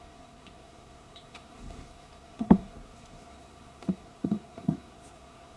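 Light knocks and clicks of small painted cast-iron bank parts being handled and fitted together by gloved hands: one sharper knock about two and a half seconds in, then a quick run of about four taps a second or so later.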